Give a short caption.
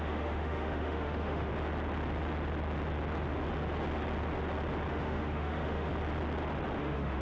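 Light single-engine airplane's piston engine and propeller droning steadily in flight, heard from the cockpit.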